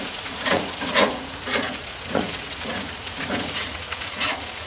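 Long-handled grill brush scraping stuck-on chicken residue off a hot lava-rock grill stone in repeated back-and-forth strokes, about two a second, over a steady sizzle from the grease on the stone.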